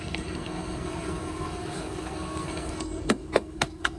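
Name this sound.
tapping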